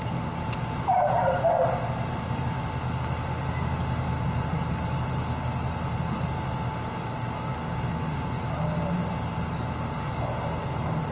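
Outdoor birdsong: a short, loud, rough call about half a second in, then a run of thin, high, falling chirps, two or three a second, over a steady hum.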